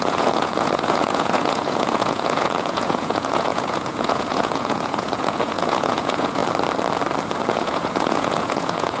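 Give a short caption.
Rain falling steadily: a dense, even patter of drops with no let-up.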